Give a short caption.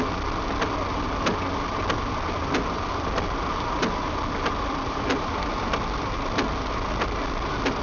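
Loud, steady in-car driving noise of engine and tyres rolling on a snow-covered road, heard through a dashcam microphone.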